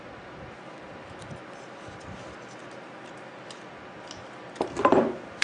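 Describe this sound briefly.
Steel claw hammer rapidly striking a microwave oven transformer's iron core to knock a part loose.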